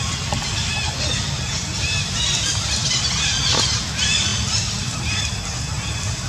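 Infant macaque giving short, high squealing calls over and over, over a steady low rumble.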